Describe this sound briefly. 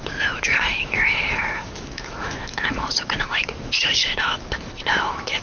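Soft whispering close to the microphone.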